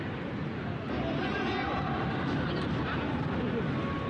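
Football stadium ambience picked up by the pitch-side microphones: a steady din of distant voices and shouts during open play.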